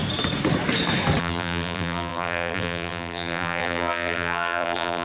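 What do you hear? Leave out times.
A basketball bouncing on a hardwood gym floor during play, under indistinct chatter from spectators and players that echoes through the large hall.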